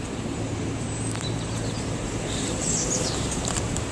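Outdoor ambience: a steady low background noise with a few faint high chirps around the middle, and two sharp clicks, one about one and a half seconds in and one near the end.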